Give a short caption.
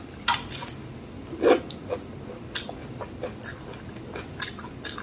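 Close-miked eating by hand: chewing and mouth smacks, with wet squishing of fingers mixing rice and dal on a plate. Scattered sharp clicks and smacks run throughout.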